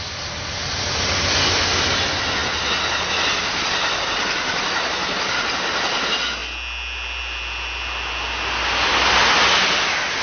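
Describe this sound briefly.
Passenger trains passing at speed, wheels clattering and rumbling on the rails.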